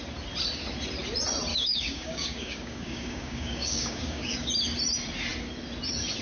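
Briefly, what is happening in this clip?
Parrots calling.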